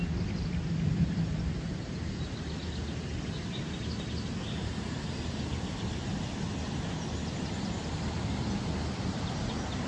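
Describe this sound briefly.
Outdoor ambience by a pond: a steady low rumble with faint bird chirps now and then.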